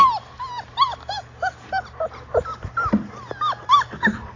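Labrador Retriever puppy whining in a quick run of short, high whimpers, several a second, each rising and falling in pitch.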